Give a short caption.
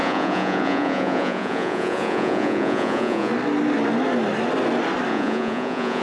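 Field of 410 sprint cars racing on a dirt oval, their 410-cubic-inch V8 engines running at high revs. Several engine notes overlap, each rising and falling in pitch as the drivers get on the throttle and lift for the turns.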